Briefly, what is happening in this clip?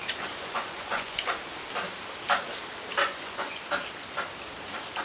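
Eating with the hands from steel plates: irregular soft wet clicks and squelches as fingers mix and gather rice and chicken curry.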